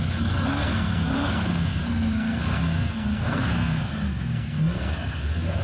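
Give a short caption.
Ford Bronco II's engine running under throttle, its pitch repeatedly rising and falling as the revs go up and down.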